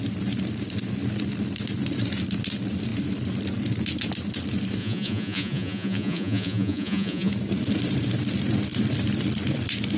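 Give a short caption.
Crackling fire: irregular sharp crackles and pops over a steady low rumble, throughout.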